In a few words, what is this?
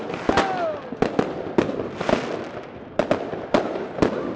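fireworks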